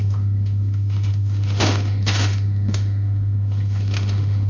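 Crinkling plastic roasting bag under a pastry brush spreading marinade over pork ribs, a few short rustles over a steady low hum.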